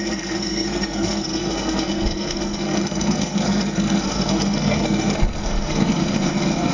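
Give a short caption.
Silverson EX high shear mixer switched on and running: the electric motor and rotor-stator head start abruptly and run at a steady hum with a high whine. The head is running dry in open air, not in any liquid.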